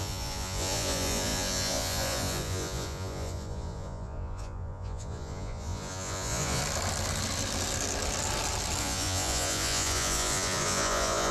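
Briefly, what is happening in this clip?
Märklin Z-scale Class 194 electric locomotive model (88225) running on the track, its tiny motor and gearing whirring steadily with the wheels rolling on the rails.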